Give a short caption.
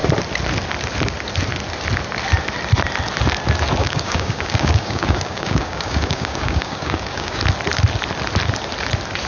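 Steady rain, with many close, sharp raindrop taps.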